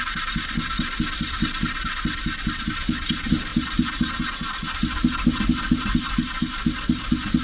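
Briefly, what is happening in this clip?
Hand-sanding an aluminium radiator tank with 2000-grit sandpaper: steady back-and-forth rubbing strokes of paper on metal, taking off acid stains.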